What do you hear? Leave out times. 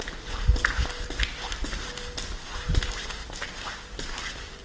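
Scattered soft knocks and rustles.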